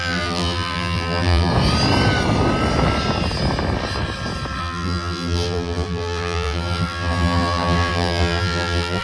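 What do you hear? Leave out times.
Nitro glow engine and rotor of a Protos 700 radio-controlled helicopter flying aerobatics, a steady high-pitched running note that swings up and down in pitch as the helicopter manoeuvres.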